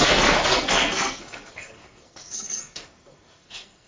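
Audience applause that dies away about a second in. It is followed by a few scattered faint knocks and a brief high squeak.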